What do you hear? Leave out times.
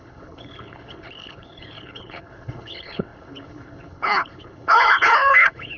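Long-tailed ducks calling.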